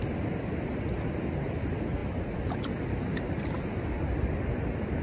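Steady low rumble of ocean surf and wind at the shore, with a few faint small clicks around the middle.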